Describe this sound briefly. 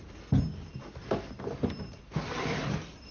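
Wooden parts of a Renoir beechwood table easel being handled: scattered knocks and clacks as its frame and mast are folded and adjusted.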